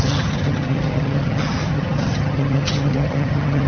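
A steady low room hum, with faint strokes of a Sharpie felt-tip marker writing on paper in the first moments.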